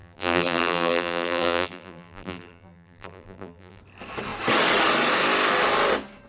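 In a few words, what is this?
impact driver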